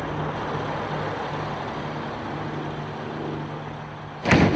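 A steady low engine-like hum, then about four and a half seconds in a sudden loud blast lasting about half a second: roughly 35 fluid ounces of butane vapour igniting inside a small plywood test shed.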